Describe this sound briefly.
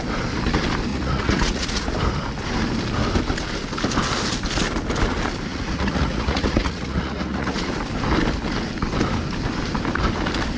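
Specialized Stumpjumper Evo Alloy mountain bike ridden fast down dirt singletrack: a steady rush of tyres on the trail, with constant clattering and rattling from the bike over the rough ground.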